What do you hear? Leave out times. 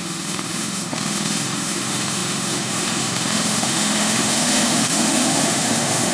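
Engine of a twin-tracked ATV running steadily and growing louder.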